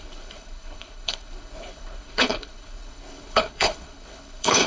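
Scattered clicks and knocks of small metal parts handled against an air rifle's receiver, a few sharp ones in the second half and the loudest clack near the end.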